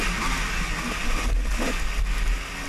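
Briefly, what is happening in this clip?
Dirt bike engine revving up and down continuously as it is ridden along a rough trail.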